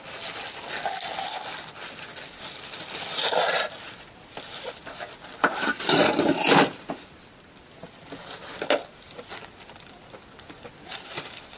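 Plastic and cardboard parcel packaging being rustled and torn open by hand, in several irregular bursts, the loudest about five and a half to six and a half seconds in.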